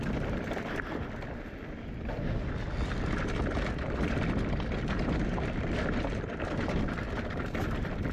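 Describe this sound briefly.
Mountain bike descending a dirt and rock trail at speed: tyres rolling over gravel and rocks, with frequent clicks and rattles from the bike, over a steady rush of wind on the microphone.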